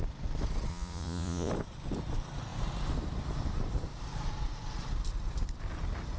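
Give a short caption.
Riding a small motorbike through town traffic: the bike's engine running under a steady low rumble of wind and road noise, with other motorbikes and cars going by.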